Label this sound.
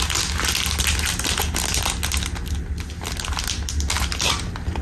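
plastic packaging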